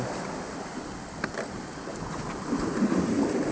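Steady rush of sea surf on a rocky shore, swelling louder near the end, with a couple of light handling clicks about one and a half seconds in.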